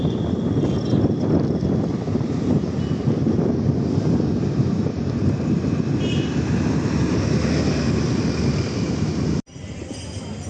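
Steady rushing wind and road noise on the microphone while riding along a road in traffic. It cuts off abruptly about nine seconds in, leaving a quieter background.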